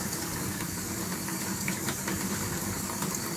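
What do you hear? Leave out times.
Tap water running steadily into a stainless-steel sink, with scattered small splashes and clicks as a bar of soap and a sponge net are worked in wet, lathered hands.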